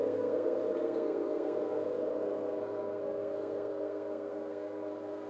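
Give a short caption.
Gong ringing out.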